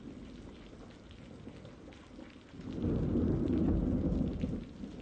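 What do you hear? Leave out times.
Steady heavy rain with thunder.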